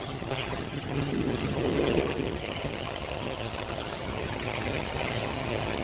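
Small sea waves washing and lapping against rocks along the shore, a steady watery hiss, with uneven low rumbles of wind on the microphone.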